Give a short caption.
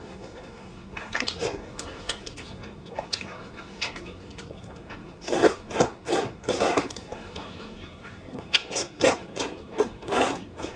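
Slurping of wide starch noodles in chili oil, coming in four clusters of quick slurps.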